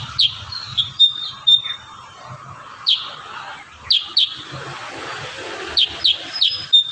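A caged kurincang (black-crested bulbul) calling in quick runs of short, sharp, downward-sweeping notes with a few brief held whistles. Three fast notes open it, a second run comes about three seconds in, and a denser run starts near the end.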